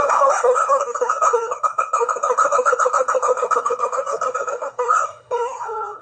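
Rubber chicken squeeze toy squawking: a long, fast-pulsing honk for about six seconds, then a few shorter squawks before it stops.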